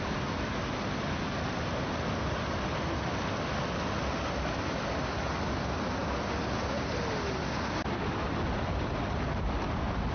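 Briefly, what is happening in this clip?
River water rushing steadily over rock ledges and small cascades, a continuous even roar of whitewater.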